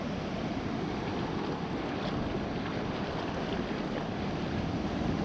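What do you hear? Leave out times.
Ocean surf washing in over shallow sand, a steady rush of breaking waves and foam.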